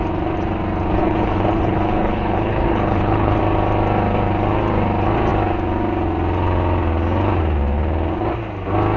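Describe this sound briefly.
Air-cooled VW 1600 flat-four engine of a Class 5-1600 Baja race car running hard under load, misfiring on only three of its four cylinders.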